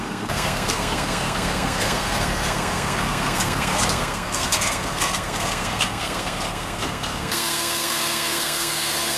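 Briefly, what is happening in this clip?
Airport cargo-apron noise from ground-support vehicles and cargo loaders running, with clanks.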